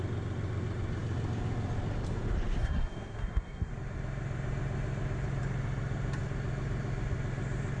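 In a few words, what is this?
tractor engine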